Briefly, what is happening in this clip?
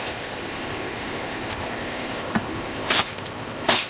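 Steady rush of a river.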